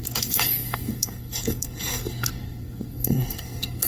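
Small plastic clicks and scrapes as a brushless computer fan's blade hub is pressed together onto its bearing by hand. A quick run of clicks comes in the first second, and one sharp click near the end as tweezers touch the hub, all over a steady low hum.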